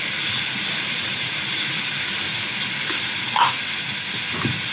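TIG welding arc on thin chrome-nickel stainless steel, a butt joint fused without filler rod at very low current: a steady, high sizzling hiss. The hiss drops away about four seconds in.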